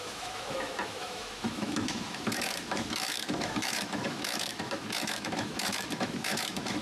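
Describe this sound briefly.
Hand ratchet wrench clicking in repeated strokes as it tightens the nut on the bolt of a newly fitted rear trailing-arm bushing.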